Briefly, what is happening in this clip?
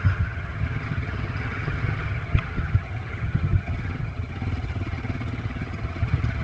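Off-road vehicle's engine running steadily as it rides a rough dirt trail, heard on an onboard camera with wind buffeting the microphone and repeated low thuds from bumps and rocks.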